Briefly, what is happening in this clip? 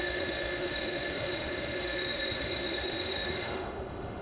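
NS DE-II diesel-electric trainset 186 running with a steady humming and buzzing.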